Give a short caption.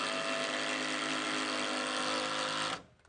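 A power driver running hard as it sinks a 6-inch TimberLOK screw through the top plate into a rafter.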